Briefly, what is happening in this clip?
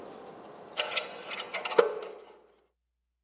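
Hundreds of balls bouncing on four pianos.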